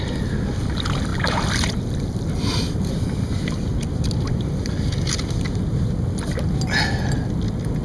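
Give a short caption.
Rod, reel and tackle being handled in a kayak: scattered rustles and clicks over a steady low rumble.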